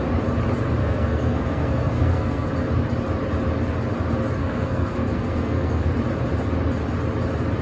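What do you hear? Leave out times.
Schindler 300A elevator cab travelling, heard from inside the car: a steady low hum with a faint steady tone over it.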